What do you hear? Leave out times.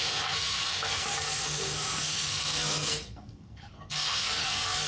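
A rushing hiss in three long bursts.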